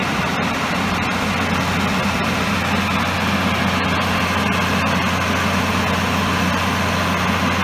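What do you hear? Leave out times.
Quarry machinery running steadily, an unbroken low engine-like hum.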